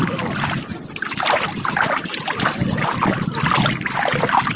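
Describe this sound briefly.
Water trickling and splashing as a cylindrical ring trap net is dragged through shallow pond water and lifted, water running off its mesh.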